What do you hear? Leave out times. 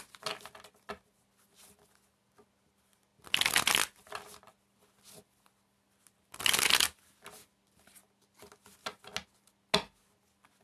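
A deck of Osho Zen Tarot cards shuffled by hand: four short bursts of card rustling, with faint taps of the cards in between.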